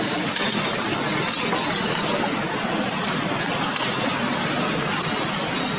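Steady outdoor background hiss, broken by a handful of sharp clicks or crackles, the loudest about one and three and a half seconds in.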